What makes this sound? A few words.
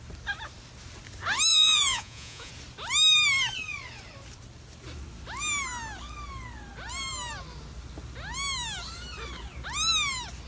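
kitten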